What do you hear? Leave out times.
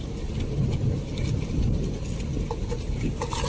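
Shells and coral fragments clicking and scraping against each other as a gloved hand digs through beach debris, in two bouts of clinks, over a steady low rumble.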